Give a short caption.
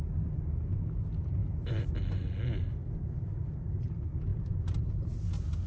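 Car cabin noise while driving: a steady low rumble of engine and tyres that grows gradually quieter.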